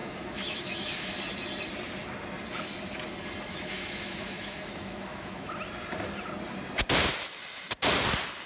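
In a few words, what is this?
lathe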